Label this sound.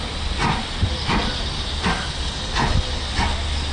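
steam locomotive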